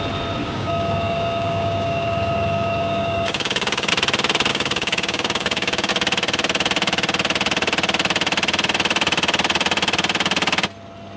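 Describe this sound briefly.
UH-1Y Huey helicopter running steadily in flight, heard from the open cabin door with a steady whine.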